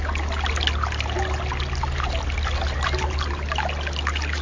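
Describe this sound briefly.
Water trickling and bubbling, a steady crackle of small bubbles and splashes, with a steady low hum underneath, like an aquarium soundscape.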